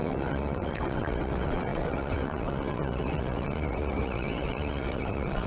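Steady low rumble of background noise, with a faint, even high whir from a spinning fishing reel being cranked that stops near the end as a small fish is lifted from the water.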